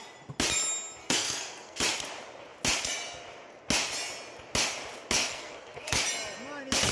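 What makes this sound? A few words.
gunshot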